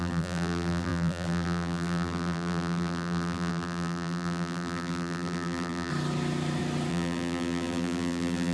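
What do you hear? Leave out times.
Kohler 20RESA standby generator's air-cooled V-twin engine, running on LP gas, just started from the run button.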